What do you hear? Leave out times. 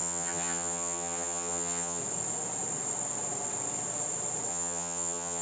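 Steady, high-pitched chorus of singing insects, one continuous shrill tone that never breaks.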